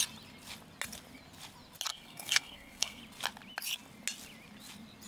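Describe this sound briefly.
Kitchen sounds of a salad of chopped tomato and onion being mixed in an enamel bowl.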